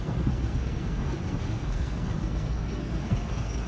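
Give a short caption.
Car interior noise while driving slowly on a wet, flooded road in the rain: steady engine and tyre rumble with rain on the car.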